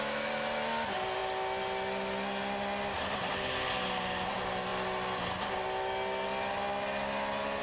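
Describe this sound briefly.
Car engine and road noise heard from inside the cabin while driving. The engine note rises slowly and drops suddenly several times, as at gear changes.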